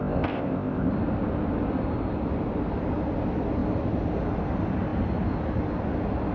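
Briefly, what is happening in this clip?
Steady rumble of the jet engines of a twin-engine widebody airliner, a Boeing 777, as it lands and rolls out on the runway.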